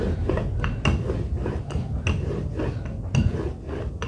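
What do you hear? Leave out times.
Rolling pin working laminated Danish dough on a table.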